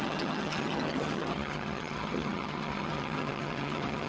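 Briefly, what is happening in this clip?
Motor vehicle engine running steadily.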